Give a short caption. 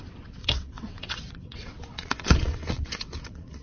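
Scattered light clicks and rustling, with three dull thumps.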